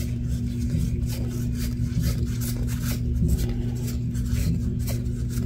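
UNO playing cards being sorted through by hand: a quick run of soft flicks and slides as card slips over card, several a second. A steady low electrical hum runs underneath.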